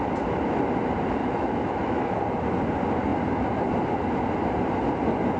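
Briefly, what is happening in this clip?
209 series electric train running on the rails, heard from inside the front car: a steady rumble of wheels on track.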